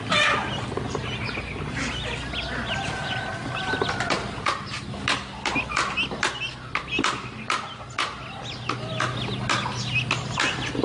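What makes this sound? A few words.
duckling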